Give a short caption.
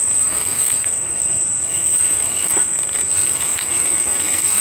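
Insects chirring in one steady, high-pitched note, with a few faint rustles as a nylon cast net is gathered and lifted from the grass.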